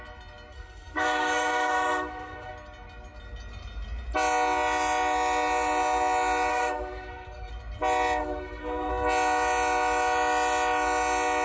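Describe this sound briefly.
Diesel locomotive air horn sounding a series of long and short blasts as the train approaches a grade crossing: the standard crossing warning.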